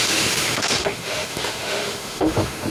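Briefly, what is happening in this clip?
Handling noise from a dismantled plastic inkjet printer.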